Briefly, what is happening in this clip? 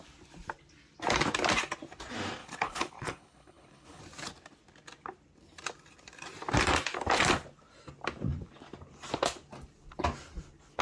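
Paper bag rustling and crinkling as a cat shifts about inside it, in irregular bursts with quiet gaps.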